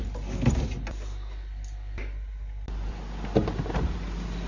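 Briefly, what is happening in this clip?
Glass bottles knocking and clinking against each other and the wooden rack shelf of a mini drinks fridge as they are slid in one by one.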